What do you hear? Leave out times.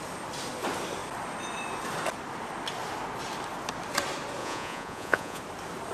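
Steady background noise of a busy market food stall, with four or five sharp knocks and clicks spread through it.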